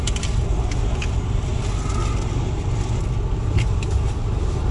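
Steady low rumble of an idling car, heard from inside its cabin, with a few faint clicks and one short hiss about four and a half seconds in.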